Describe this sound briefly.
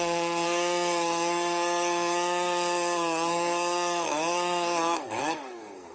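Gas chainsaw running at full throttle while cutting through a log.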